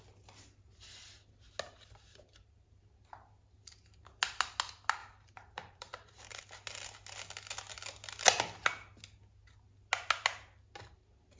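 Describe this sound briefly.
Plastic toy kitchen pieces being handled: a plastic toy knife cutting apart toy fruit and vegetables, with light clicks, taps and short scrapes of plastic on a plastic cutting board and toy blender, coming in irregular clusters with pauses between.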